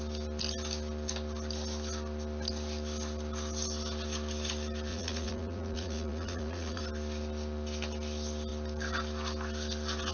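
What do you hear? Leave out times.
Origami paper being folded and creased by hand on a wooden tabletop.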